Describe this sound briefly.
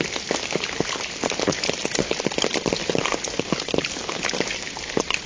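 Rain falling steadily, with many separate raindrops striking a surface in a dense, uneven patter of sharp little clicks over a hiss.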